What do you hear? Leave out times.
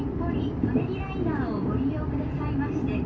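Steady low rumble of a moving vehicle heard from on board.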